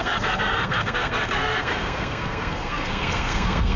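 Emperor penguins calling: rapid pulsing calls with several harmonics, strongest in the first second and a half, then fading to fainter calls.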